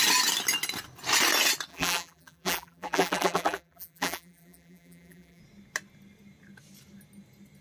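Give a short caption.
Miniature steel toy pots, pans and utensils, mixed with small plastic pieces, clinking and rattling against each other as hands rummage through a plastic crate of them.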